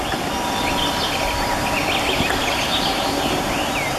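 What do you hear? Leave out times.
Outdoor ambience of small birds chirping and singing in short, scattered calls over a steady background hiss.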